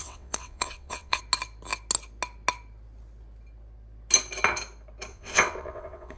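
Metal spoon tapping against a glass bowl in quick clinks, about four a second, as flour is knocked out of it. Near the middle there are a few louder clanks, one of them ringing on briefly.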